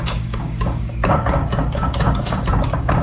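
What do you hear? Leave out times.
Metal wire whisk clinking and scraping against a stainless steel pot as it mashes boiled potatoes, breaking up the chunks.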